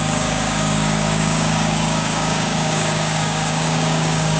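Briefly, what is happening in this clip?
The small engine of an Air Horse aircraft tug, built on a Wheel Horse garden tractor, running steadily as the tug is driven.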